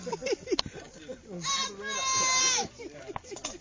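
A woman's high-pitched squeal, wavering at first and then held steady for about a second, amid people talking.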